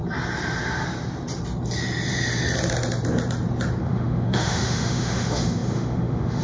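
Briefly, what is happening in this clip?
Kitchen knife being forced down through a raw spaghetti squash's hard rind, with faint scattered crunches and clicks, and strained breathing from the effort.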